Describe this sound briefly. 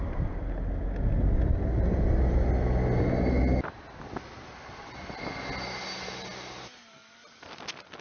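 Wind buffeting the microphone of a bicycle-mounted camera while riding, with a double-decker bus running close alongside. Between these come stretches of clicking and rattling from the bike.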